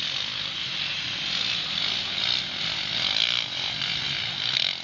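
Motocross motorcycle engines buzzing in the distance, a steady drone that swells and fades as the bikes run around the track.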